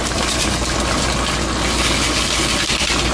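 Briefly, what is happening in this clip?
Paper seasoning packets crinkling and being shaken out over a cooking pot.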